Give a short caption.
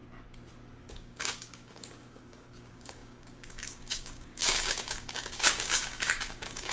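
Foil trading-card packs (2020 Panini Donruss Optic baseball) being torn open and crinkled by hand, in several bursts of crinkling with quieter handling between.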